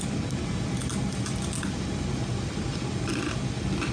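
Barbecue potato chips being bitten and chewed: a series of short, sharp crunches in irregular clusters.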